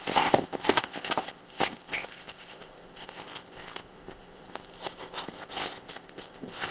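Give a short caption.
Dry sticks, twigs and birch bark being snapped, knocked together and laid in a stone fire ring to build a campfire: a few lone clicks.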